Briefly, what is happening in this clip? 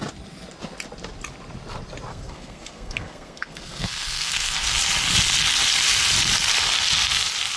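Meat sizzling loudly in a pan over a wood fire, with flames flaring around the pan.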